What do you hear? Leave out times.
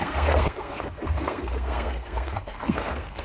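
Water sloshing and splashing as someone wades along a shallow, muddy stream. Gusty low rumble from wind and handling on the microphone runs underneath.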